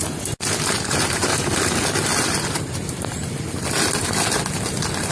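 Garlic frying in oil in a pan, with a steady sizzle and crackle, and one sharp click about three seconds in.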